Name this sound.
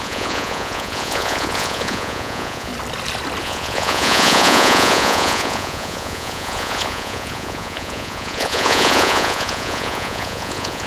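sea waves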